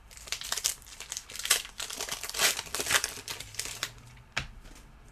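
Trading cards and their packaging being handled, a dense run of crinkling, crackling rustles for about four seconds, then a single sharp click.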